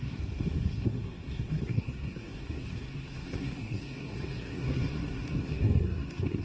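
Small water-pump engine on a homemade mini tractor running steadily under load while pulling a harrow, getting somewhat louder as it approaches about five and a half seconds in.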